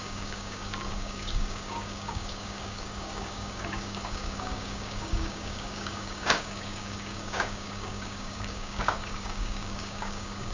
Sasino, summerhouse at Malinowa Road, yard - lazy fountain
lazy trickle of the fountain and a buzzing pump supplying the flow at the neighboring house.